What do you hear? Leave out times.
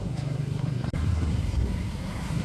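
Ride noise inside the open cab of a moving electric cargo three-wheeler: a steady low rumble of tyres, body and wind buffeting the microphone, with no engine note.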